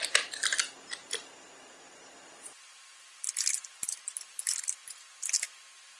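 Computer keyboard typing: a few key clicks at the start, then several short bursts of quick clicking through the second half.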